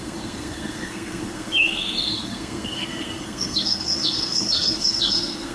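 A male Japanese thrush singing: a clear whistled phrase about two seconds in, then a quick run of five repeated high notes, each dropping in pitch.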